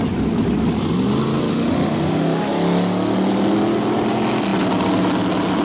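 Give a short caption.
Drag racing cars' engines running loud and steady at the starting line.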